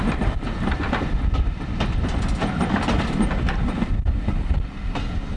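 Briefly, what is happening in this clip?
Steam-hauled train passing: LMS Stanier 8F 2-8-0 No. 48624 and its coaches roll by with a steady rumble and the clickety-clack of wheels over rail joints.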